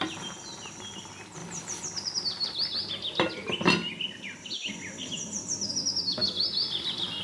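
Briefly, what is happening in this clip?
Birds singing in the background: repeated high, falling trills, one after another.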